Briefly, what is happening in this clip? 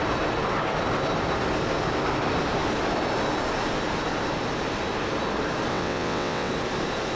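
Jet engines of a Boeing 787-9 (GEnx-1B) at takeoff thrust as it lifts off and climbs away: a broad, steady roar that eases slightly.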